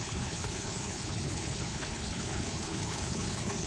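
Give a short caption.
Steady outdoor background noise.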